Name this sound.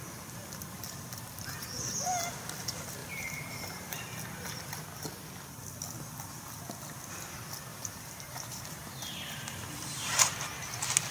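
ambience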